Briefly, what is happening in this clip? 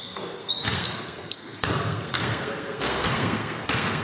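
Pickup basketball game on a hardwood gym floor: the ball bouncing, sneakers squeaking in short high chirps and players' running footsteps, echoing in a large hall.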